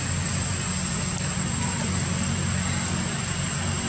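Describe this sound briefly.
Outdoor ambience: a steady, high-pitched insect tone holds throughout over a low, steady hum.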